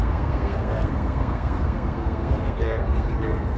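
A steady low rumble of outdoor background noise, with a few brief faint bits of voice.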